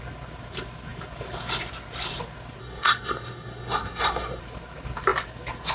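Pieces of breaded fried cauliflower dropped by hand into a plastic container of teriyaki sauce: faint, irregular soft taps and rustles, about a dozen over several seconds.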